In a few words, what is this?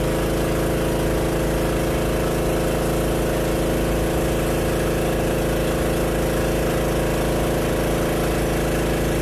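engine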